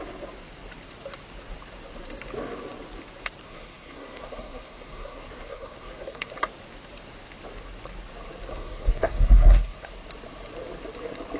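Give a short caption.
Underwater sound as heard by a camera beneath the surface.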